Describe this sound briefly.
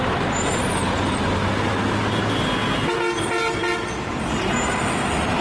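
Busy road traffic: cars, buses, trucks and auto-rickshaws passing with engines running, and vehicle horns honking several times.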